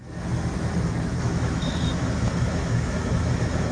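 Boat motor running steadily while trolling, a loud low rumble that fades in at the start, with a short high beep about two seconds in.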